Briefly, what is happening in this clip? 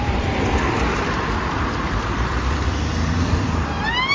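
UK police car sirens wailing in slow rising and falling sweeps as the vehicles drive past, over engine and road noise.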